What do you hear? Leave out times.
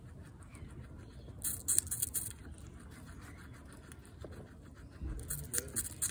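Guinea pig biting into and chewing a slice of fresh apple.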